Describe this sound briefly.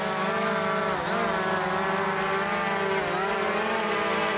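Quadcopter drone propellers giving a steady whine.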